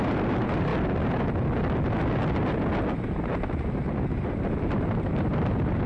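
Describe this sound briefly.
Motorcycle tricycle running steadily at road speed, with heavy wind buffeting on the microphone.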